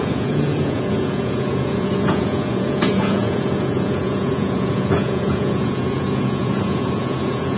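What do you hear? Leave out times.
Heavy diesel engines of a tracked excavator and a logging truck running steadily.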